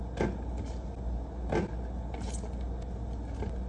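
Two light knocks or clicks about a second and a half apart, with a faint third, over a steady low hum.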